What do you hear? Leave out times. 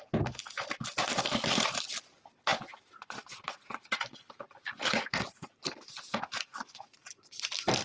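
A foil-wrapped trading card pack is torn open and crinkled by hand, and cards and plastic card holders are shuffled with small clicks.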